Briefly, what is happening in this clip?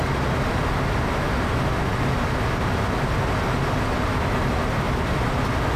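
Steady flight-deck noise of a Bombardier Challenger 350 business jet in flight.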